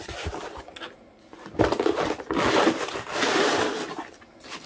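Stiff diamond-painting canvases and a plastic mesh zip bag rustling and crinkling as they are handled, louder from about two seconds in to about four.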